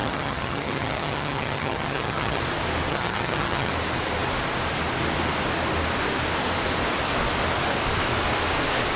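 Water rushing steadily where a river feeds into the head of an old canal, growing slowly louder.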